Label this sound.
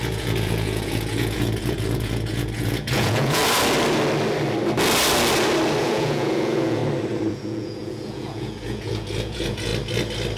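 truck exhaust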